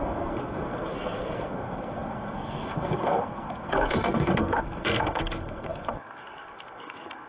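Wind buffeting the microphone on an open boat, then a flurry of sharp knocks and rattles about three and a half to five and a half seconds in as a crappie is lifted aboard and handled. After that the sound drops to a quieter background with a few faint clicks.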